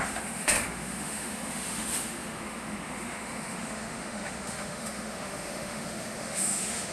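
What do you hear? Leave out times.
Heavy diesel engines of a tipper truck and a backhoe loader running steadily.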